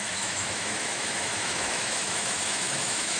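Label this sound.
model train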